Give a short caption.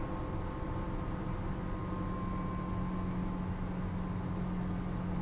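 Running sound inside a Tobu 9000 series armature-chopper electric train, recorded in the motor car that carries the motor-generator and HS-20 air compressor, as it runs between stations. A steady rumble of wheels on rail, with a constant low hum and faint whining tones that sink slowly in pitch.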